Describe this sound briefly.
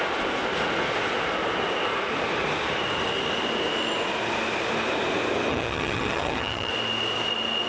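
R160A New York City subway train pulling into an underground station past the platform.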